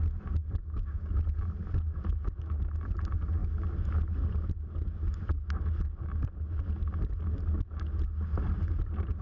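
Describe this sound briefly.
Wind buffeting a GoPro mounted on a windsurf mast, over the rush of the board planing through choppy water, with frequent sharp knocks.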